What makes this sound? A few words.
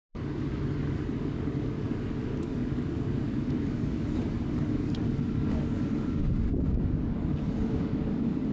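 ambience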